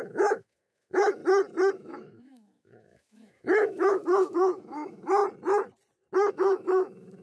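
A livestock guardian dog barking in four quick bursts of two to seven deep barks each. A low growl runs under the barking at the start and near the end.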